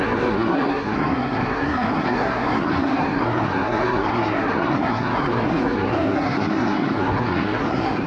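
Intermodal freight train of container and tank-container flat wagons rolling past close by, a steady rolling noise of wheels on the rails that fades near the end as the last wagon goes by.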